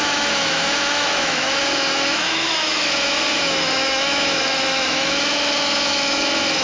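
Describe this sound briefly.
Ryobi P251 brushless hammer drill in hammer mode at speed two, boring into a concrete block: a steady motor whine under load, its pitch wavering slightly.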